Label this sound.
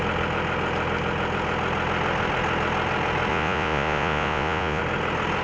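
vehicle engine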